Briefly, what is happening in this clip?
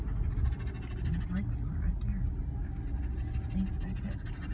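Low, steady rumble of a car's engine and tyres heard from inside the cabin while it rolls slowly along a paved drive.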